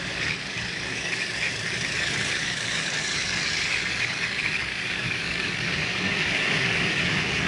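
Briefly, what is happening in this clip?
Motorised plastic toy train running on plastic track: the locomotive's small electric motor whirs steadily and the wheels and coaches rattle along the rails. It grows louder as the train comes close.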